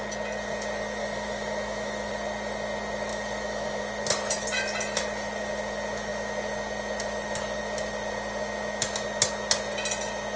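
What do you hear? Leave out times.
DASH Turbo POP hot-air popcorn maker running with a steady fan-and-heater hum.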